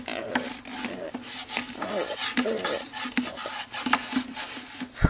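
Plastic toy monster figures being rubbed and knocked together in a mock fight: rasping scrapes and many sharp clacks, with a heavier thump near the end.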